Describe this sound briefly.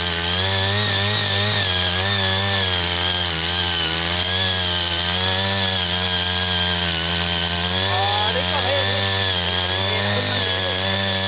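Small engine of a CY80 walking power tiller running at working speed while ridging soil.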